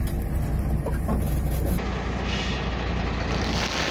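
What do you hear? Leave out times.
A truck's engine runs steadily while its tyre slowly rolls over packaged snacks and food, crackling the plastic wrappers.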